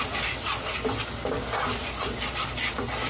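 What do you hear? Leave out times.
Wooden spatula stirring and scraping a thick tomato, flour and spice paste around a nonstick frying pan, in repeated short strokes.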